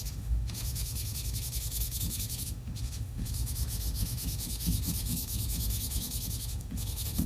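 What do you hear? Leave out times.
Felt-tip marker rubbed back and forth on printer paper, filling in colour with the flat side of the tip: a faint, scratchy hiss broken by short pauses between strokes.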